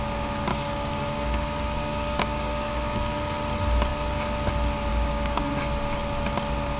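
Computer mouse clicking irregularly, about once a second, over a steady electrical hum and low room rumble.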